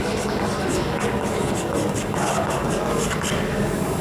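Chalk writing on a blackboard: an irregular run of short scratches and small taps as letters are written.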